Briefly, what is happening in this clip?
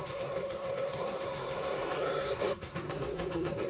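Narrow-gauge steam locomotive #190 "Yukon Queen" blowing its chime whistle, a chord of several notes held in long, nearly unbroken blasts with a few brief breaks, over rapid exhaust chuffing.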